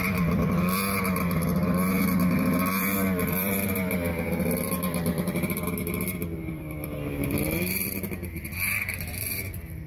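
Snowmobile engine idling with its pitch rising and falling in short throttle blips, fading over the last few seconds.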